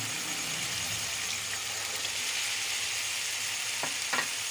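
Onion and spice masala sizzling in ghee in a pan: a steady frying hiss over a low hum, with two short knocks about four seconds in as the boiled chickpeas are added.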